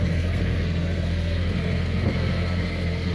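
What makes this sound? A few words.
car engine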